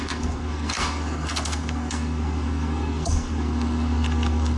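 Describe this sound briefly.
Scattered clicks and taps from handling an audio cable and plugging it into the car radio.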